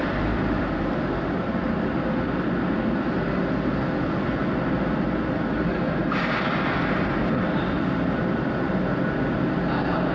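A car driving slowly on a ferry's steel car deck, heard from inside the cabin: a steady low engine and road rumble, with a brighter hiss setting in about six and a half seconds in.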